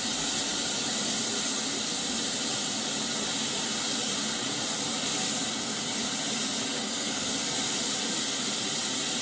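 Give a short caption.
Standing GWR Saint-class 4-6-0 steam locomotive No. 2999 giving a steady hiss of escaping steam, with no exhaust beats.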